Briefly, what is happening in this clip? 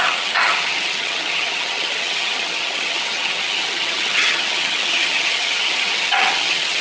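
Playing cards handled on a cloth-covered table.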